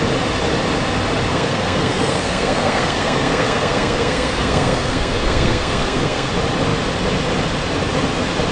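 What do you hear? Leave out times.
Freight train of loaded flatcars rolling past: a steady rumble and clatter of wagon wheels on rail.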